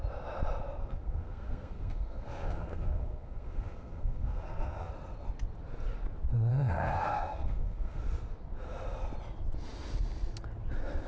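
A man breathing hard as he walks up a steep slope, a loud breath about every two seconds; one breath about seven seconds in is voiced, like a sigh.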